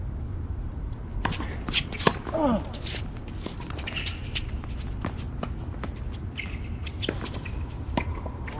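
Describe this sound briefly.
Tennis balls struck by racquets during doubles points, heard as a run of sharp pops coming in clusters, with an occasional short shouted word. A faint steady high tone runs underneath most of the time.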